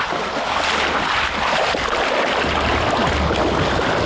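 Water splashing and churning as people swim and scramble through a pond among floating rubber inner tubes, in irregular bursts.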